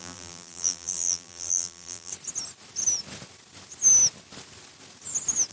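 A person imitating rodent squeaks with the mouth: about eight short, faint, high-pitched squeaks at irregular intervals.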